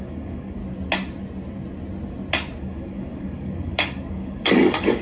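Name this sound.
metronome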